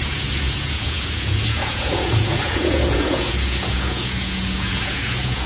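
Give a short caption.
Kitchen tap running steadily into the sink while pieces of cut fish are rinsed under it.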